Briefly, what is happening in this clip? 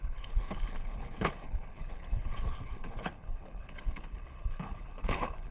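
Sea water slapping against the hull of a small wooden fishing boat, with irregular knocks, and a steady low rumble underneath.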